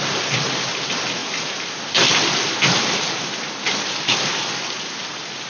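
Hurricane-force wind and heavy rain, a steady rush broken by several sudden loud gusts that each die away within about half a second, the loudest about one and a half seconds in.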